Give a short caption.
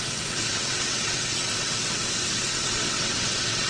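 Oxy-fuel cutting torch hissing steadily as it cuts through the steel of a dump truck's fantail.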